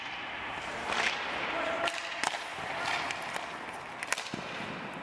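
Ice hockey shots: several sharp cracks of sticks striking pucks and pucks hitting a goalie's pads, over the scraping hiss of skates on ice.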